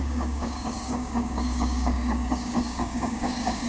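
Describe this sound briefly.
Narrow-gauge Fairlie steam locomotive approaching at low speed, its rhythmic exhaust beats growing louder as it draws near. Before that, a steam locomotive runs toward the microphone.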